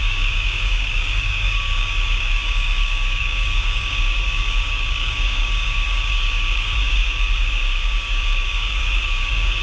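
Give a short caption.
The F-100 Super Sabre's J57 turbojet running steadily, a loud unchanging high whine over a low rumble.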